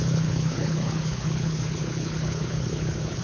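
A steady motor-engine drone: a constant low hum under an even hiss, unchanging throughout.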